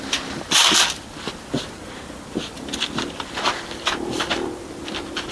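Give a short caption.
American Staffordshire terrier puppy nosing and pawing about in snow: a string of short, irregular crunches and sniffs.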